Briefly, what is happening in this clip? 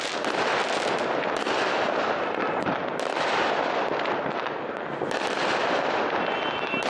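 Fireworks going off in quick succession, one sharp bang after another, each trailing off as the next begins, with no pause.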